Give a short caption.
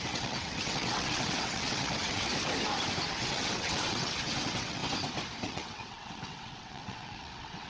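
BCNHL covered freight wagons rolling past at speed, wheels clattering over the rail joints.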